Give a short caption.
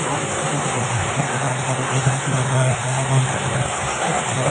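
Man-made waterfall pouring over artificial rockwork into a pond: a steady, even rush of falling water.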